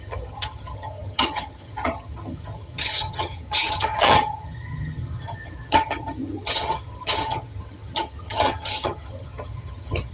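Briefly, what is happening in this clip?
Irregular metallic clicks and taps of a small hand tool tightening a threaded fitting on brass gas-burner pipework, some coming in quick clusters of several clicks.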